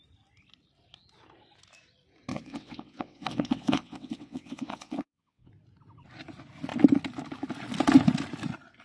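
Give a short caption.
Live climbing perch (koi) flapping in a black plastic bucket: a fast rattle of fish bodies and tails slapping the plastic and each other, in several bursts.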